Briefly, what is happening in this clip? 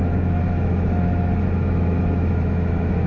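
Unimog U1400's diesel engine running steadily under load while it pushes a front-mounted snowplow through snow. A higher whine comes and goes over the engine note.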